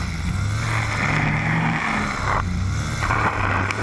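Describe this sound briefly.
Stihl FS 130 brushcutter's 4-MIX engine running at cutting speed while mowing grass, the revs rising and falling as the throttle is worked.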